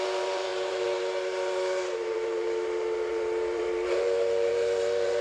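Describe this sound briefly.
Steam locomotive 5917's chime whistle.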